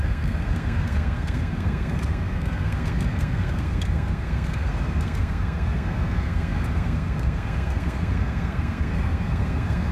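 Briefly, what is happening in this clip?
Airbus A380 landing rollout heard from inside the cabin: a heavy, steady rumble from the wheels on the runway and the engines.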